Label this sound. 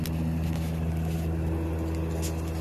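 motor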